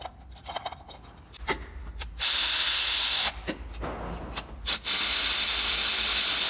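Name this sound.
power tool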